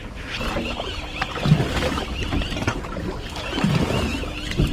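Steady low rumble of a fishing boat at sea, with wind and water noise and a few faint knocks.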